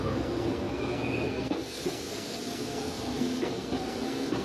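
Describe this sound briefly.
Red Meitetsu electric train running past, its wheels clattering on the rails.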